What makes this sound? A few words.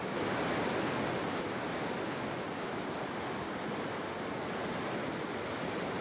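rushing water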